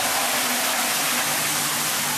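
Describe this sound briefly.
Waterfall on an indoor boat ride cascading into a pool: a steady rushing hiss of falling water, with faint held tones underneath.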